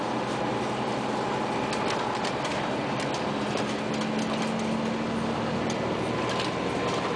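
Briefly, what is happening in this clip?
Cabin noise inside a Scania CN94UA OmniCity city bus under way: the engine's steady hum and road noise, with frequent short rattles and knocks from the bus body.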